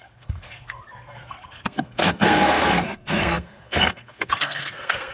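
Milwaukee FUEL cordless power tool with a 14 mm socket running in bursts as it spins off the upper shock-absorber mounting nut and bolt. There are a few short bursts, then a longer run about two seconds in, then two more short runs.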